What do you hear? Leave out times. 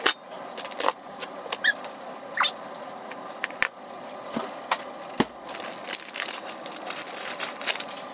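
Smoothie ingredients being loaded into a plastic blender cup on a benchtop: many short knocks and clicks of the cup and containers being handled.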